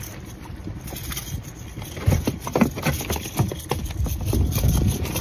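Strong wind buffeting the microphone in gusts, with a rain jacket's fabric flapping and rustling right beside it. The gusts swell loudest about halfway through and again near the end.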